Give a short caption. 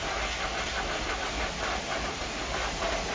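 High-pressure washer lance spraying water up against a truck's underside chassis and axles: a loud, steady hiss of spray hitting metal and mud.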